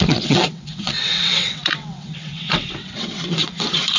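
Hand tools being handled on the alternator bolts: a few sharp metallic clicks and some rubbing as a socket is fitted onto a bolt.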